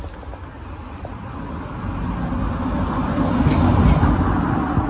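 A vehicle passing in the street: a rumble with tyre noise swells to a peak about three and a half seconds in, then eases a little.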